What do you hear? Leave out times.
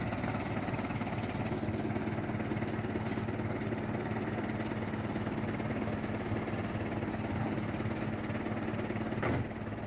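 Engine of an old light dump truck running.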